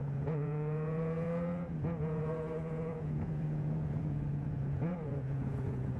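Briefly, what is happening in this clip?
Yamaha XJ6 motorcycle's inline-four with an aftermarket Power exhaust, heard from the rider's seat while riding.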